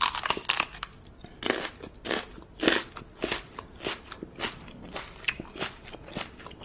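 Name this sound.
chewing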